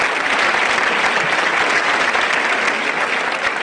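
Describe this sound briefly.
Large theatre audience applauding steadily.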